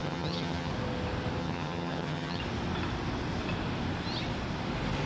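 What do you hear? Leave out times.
Outdoor background: a steady low rumble like distant traffic.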